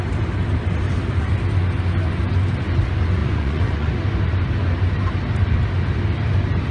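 Steady low rumble inside the cabin of a Boeing 787 taxiing onto the runway, its engines and rolling wheels heard through the fuselage with no change in level.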